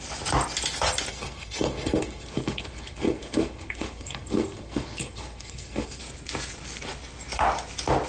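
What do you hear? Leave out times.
Hardened baking soda chunks crunching and crumbling, in irregular clusters of crisp cracks with quieter crumbly rustling between them.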